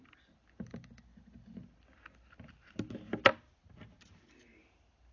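Hands working with a hot glue gun and paper cards on a wooden tabletop: faint taps and paper rustles, with a quick run of sharper clicks and knocks about three seconds in.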